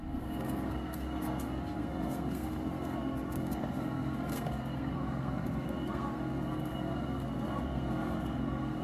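Steady drone of a ferry's engines and machinery, with many held tones from a low hum up to a faint high whine, and a few light rustles of paper being folded.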